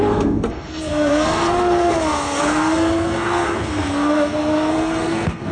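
A Mercedes car's engine held at high revs during a smoky burnout, its note wavering slightly over the steady hiss and squeal of spinning tyres. It opens with a different car's engine rising in pitch, cut off under half a second in, and a sharp crack comes near the end as the engine note drops away.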